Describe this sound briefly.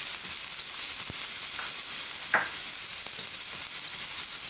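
Pounded shallot, garlic and chili paste sizzling steadily in hot olive oil in a steel wok, stirred with a spatula that scrapes and taps against the pan.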